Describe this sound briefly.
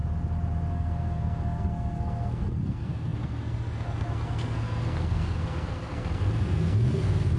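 Pickup truck engine running at idle.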